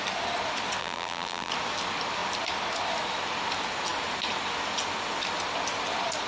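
Eating at the table: a few light, sharp clicks of utensils on a bowl or plate, the clearest about two and a half seconds in and the loudest about four seconds in, over a steady low background hiss.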